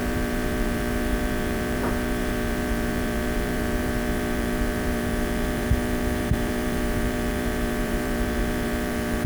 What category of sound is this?
Sound effects > Objects / House appliances